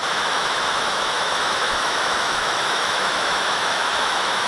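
A shallow, rocky river rushing over rapids: a steady, even noise of running water that sets in abruptly just after the start.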